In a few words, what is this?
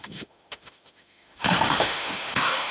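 circular saw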